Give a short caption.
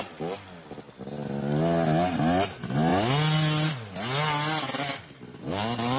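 Dirt bike engines revving up and down again and again under hard riding, across several separate clips that change abruptly at the cuts.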